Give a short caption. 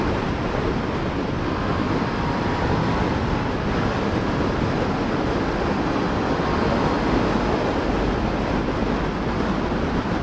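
Yamaha motorcycle ridden at high speed, with heavy wind rush over the microphone.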